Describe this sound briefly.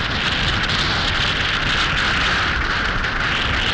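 Wind rushing over the microphone of a motorcycle at steady cruising speed, with the Suzuki SV1000S's V-twin engine running underneath. The level holds steady throughout.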